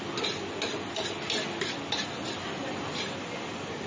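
A metal ladle knocks and scrapes against a steel wok as noodles are stir-fried, with a run of sharp clanks through the first three seconds or so. A steady sizzle of frying runs underneath.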